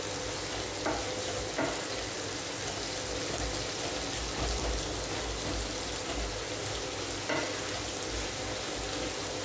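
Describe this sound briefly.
Sliced onions sizzling in hot oil in a frying pan as they are stirred with a wooden spatula, which knocks lightly against the pan a few times. The onions are being fried until nicely browned.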